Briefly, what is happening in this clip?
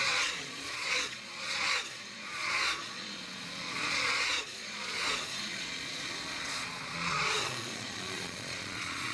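Dirt late model race cars' V8 engines running at racing speed, first heard from a distance with a wavering pitch.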